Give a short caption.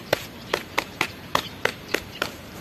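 Metal mesh sieve knocking against the rim of a galvanized steel bucket while wood ash is sifted.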